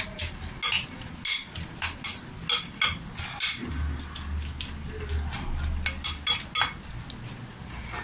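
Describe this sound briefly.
A metal spoon clinking and scraping against a glass bowl while chopped tomato salad is stirred.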